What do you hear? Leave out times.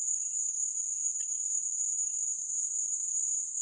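A steady, high-pitched chorus of insects drones without a break.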